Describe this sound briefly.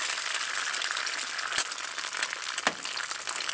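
Breakfast food sizzling in a hot frying pan.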